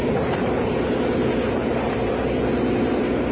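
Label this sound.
ferry engine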